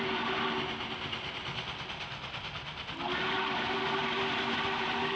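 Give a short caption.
Norfolk & Western 611 steam locomotive's whistle sounding a chord of several notes.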